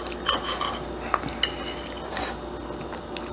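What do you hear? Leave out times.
Metal fork and serving utensil clinking and scraping against a plate and a stainless steel pan as shepherd's pie is served and eaten, with scattered taps throughout and a few louder clinks, along with chewing.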